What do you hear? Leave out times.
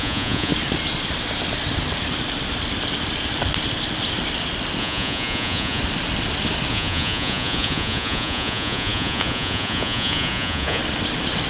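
Wood embers burning under a spit.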